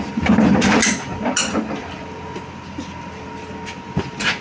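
Rattling and knocking of a baby playpen's folding mattress board being handled, loudest in the first second or so, then a few light knocks.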